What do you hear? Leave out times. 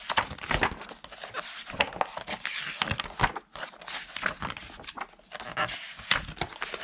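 Pages of a large art book being turned and handled: repeated paper rustling and flapping, with short scrapes and slaps as the pages are turned.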